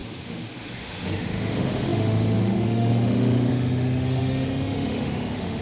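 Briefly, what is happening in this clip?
Scania V8 truck engine with open (straight-pipe) exhaust stacks pulling away.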